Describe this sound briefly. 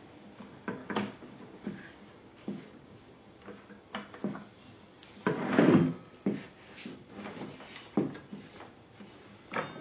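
Handling noises from a circular saw being wiped down: scattered light knocks and clicks and two stretches of rubbing.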